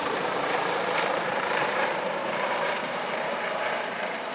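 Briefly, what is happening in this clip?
Helicopter rotor and turbine noise.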